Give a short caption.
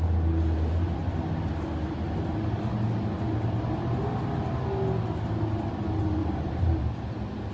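Interior sound of a New Flyer Xcelsior XD40 diesel bus under way: the Cummins L9 engine and Allison B400R automatic transmission drone loudly with road noise.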